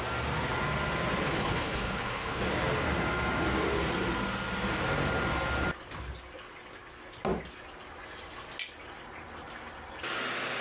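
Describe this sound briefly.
Vacuum cleaner running with a steady high whine.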